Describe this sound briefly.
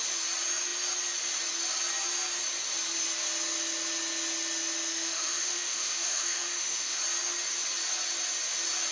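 Carpet-cleaning extraction machine running through a hand tool, its vacuum motor giving a loud, steady whine and rush of suction as it rinses and pulls water back out of a carpet sample.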